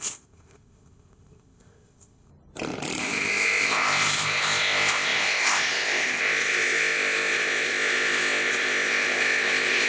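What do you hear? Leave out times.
Cox .049 model diesel engine being spun up to start, a loud buzzing run whose pitch wobbles before settling, nearly catching without running properly.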